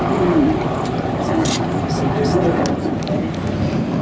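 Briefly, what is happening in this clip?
A boat's motor running steadily under soft, indistinct voices of passengers.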